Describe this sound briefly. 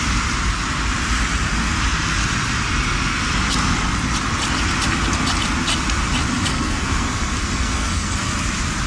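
Steady street traffic noise from cars passing on a wet road: a constant hiss with a low rumble, and a few faint ticks.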